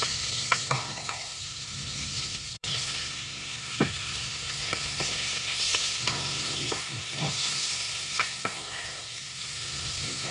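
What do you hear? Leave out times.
Sliced onion, garlic and tomato sizzling in hot oil in a pot while a wooden spatula stirs them, scraping and tapping against the pot.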